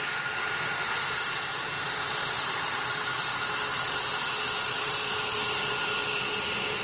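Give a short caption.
Lockheed Martin F-22 Raptor's twin Pratt & Whitney F119 turbofan engines running as the jet taxis: a steady, loud jet whine.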